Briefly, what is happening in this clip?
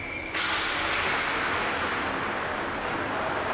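Ice hockey game sounds: skates and sticks on the ice and rink noise.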